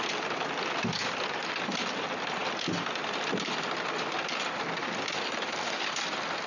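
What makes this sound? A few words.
factory machinery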